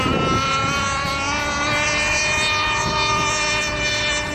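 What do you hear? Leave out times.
Radio-controlled T-43 catamaran speedboat running flat out across the water, its motor a steady high-pitched whine that wavers and drifts in pitch as the boat runs.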